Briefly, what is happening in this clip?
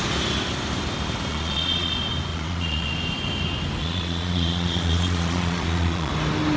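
Road traffic at night.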